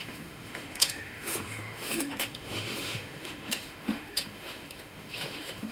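Close-up eating sounds: chewing with wet mouth smacks and sharp clicks at irregular intervals, the loudest about a second in, as rice and curry are eaten by hand.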